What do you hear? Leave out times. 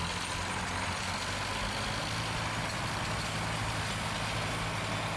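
A motor vehicle engine idling steadily, a low hum over a broad hiss.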